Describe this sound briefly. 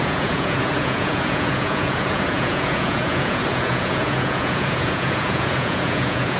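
Loud, constant noise of a cotton spunlace production line and its air-handling fans and ductwork running: an even rush with a steady low hum underneath.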